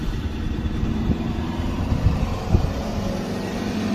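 A car driving past through floodwater, its engine tone rising towards the end, with wind rumbling on the microphone.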